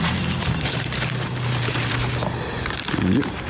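Thin clear plastic bag crinkling as a fish finder display unit is handled inside it, in light, scattered rustles, with a low steady hum underneath through the middle.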